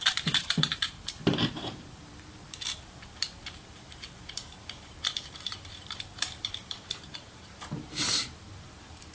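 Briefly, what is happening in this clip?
Irregular light metallic clicks and taps, a few louder than the rest, as a low-profile metal faceplate bracket is fitted to a graphics card and its small screws are threaded in by hand and tightened with a screwdriver.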